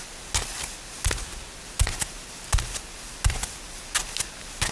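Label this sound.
clicks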